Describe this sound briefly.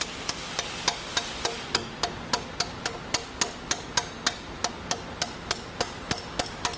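Ball peen hammer tapping a punch to drive out the actuator's upper pivot pin.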